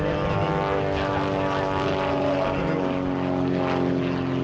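Super Chipmunk aerobatic monoplane's piston engine and propeller droning steadily in flight, its pitch shifting a little about halfway through.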